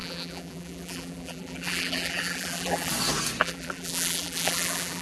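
A picture book's page being turned and smoothed flat by hand: soft paper rustling and sliding from about one and a half seconds in, with a few light clicks.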